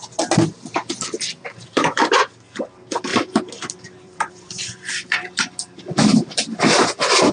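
Trading-card boxes and packaging being handled on a table: irregular rustles, scrapes and light knocks, loudest about one and a half seconds in and again near the end.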